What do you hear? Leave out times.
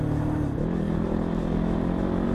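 Hero XPulse 200's single-cylinder engine running steadily under way.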